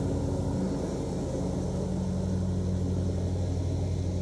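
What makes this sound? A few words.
ride-on mower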